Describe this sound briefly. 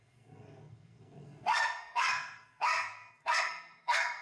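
A large dog barking in six short, sharp barks.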